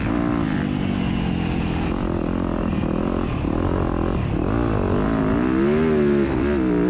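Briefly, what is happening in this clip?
Yamaha YZ250F 250cc four-stroke single-cylinder dirt bike engine under race throttle, its pitch climbing again and again and dropping back as the throttle is worked through the gears.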